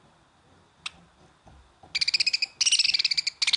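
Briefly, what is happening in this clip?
Budgerigars chirping and chattering in quick short calls.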